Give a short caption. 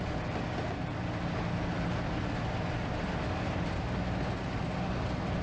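Medium bus engine running steadily with road and tyre noise, heard from inside the cabin as the bus drives, the engine note shifting now and then.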